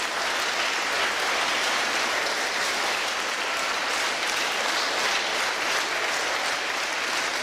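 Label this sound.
applause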